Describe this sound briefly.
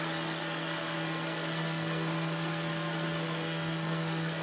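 CNC router spindle running steadily while a knurled ceramic-cutting bit grinds through a carbon fiber sheet: a steady hum and hiss.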